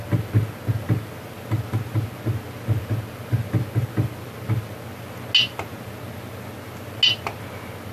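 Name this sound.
3D printer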